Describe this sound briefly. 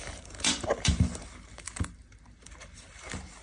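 Hands handling a leather bag and its paper and plastic packaging: rustling and crinkling, with a few sharp clicks.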